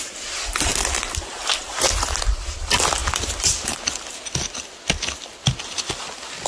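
Irregular crackling and rustling of dry material being disturbed, with sharp snaps scattered through it and low rumbles of handling noise for a couple of seconds early on.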